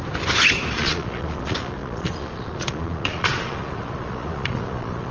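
Scattered clicks and rustles around a disc golf backhand throw, the loudest a sharp rustling hit about half a second in, followed by several lighter clicks.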